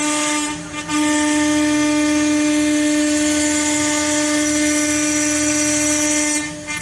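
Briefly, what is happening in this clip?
CNC router spindle whining at a steady high pitch while its bit cuts letters into a wooden board, with a hissing cutting noise.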